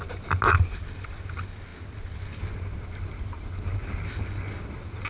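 Sea water lapping and sloshing against a camera held at the waterline, with two loud splashes against it about half a second and half a second in, then a steady low rumble of moving water.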